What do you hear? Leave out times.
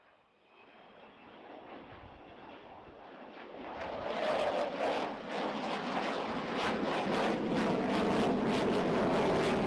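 Avro Vulcan bomber's four Rolls-Royce Olympus jet engines on a flypast.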